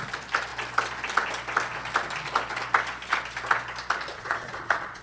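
Audience applause: many people clapping steadily, with one nearer clapper standing out at about two and a half claps a second. It dies away near the end.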